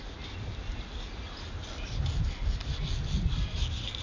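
A thin whiting knife sawing along the skin of a gummy shark belly flap on a wet bench, a rubbing, scraping sound as the skin is cut away, over a low, uneven rumble.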